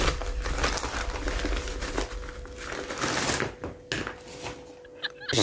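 Brown paper bag crinkling and rustling as a rubber toy is pulled out of it, a dense run of crackles. About five and a half seconds in comes a sudden loud hissing burst.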